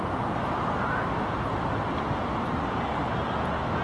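Steady roar of road traffic from a nearby motorway, an even noise with no distinct events.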